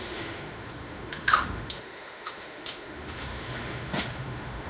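A few faint, scattered metallic clicks and clinks of a hand tool against the engine, over quiet room tone.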